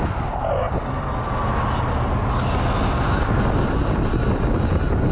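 Steady low rumble and rushing noise of riding a Sur-Ron electric dirt bike slowly, with wind and road noise on the microphone and the rushing swelling a little about three seconds in.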